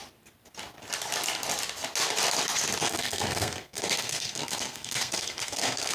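Rapid clicking and crinkling of plastic and foil packaging being handled and broken apart, starting about two seconds in after a brief near-silent moment.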